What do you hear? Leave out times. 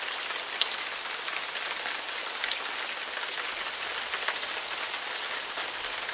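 Steady hiss of rain falling on open water and a kayak's deck.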